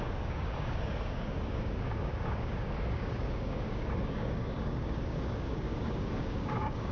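FK9 ultralight's propeller engine running steadily while the aircraft rolls down the runway in a touch-and-go. It is heard as a steady, low-heavy rush of engine and airflow noise on a camera mounted outside by the cowling.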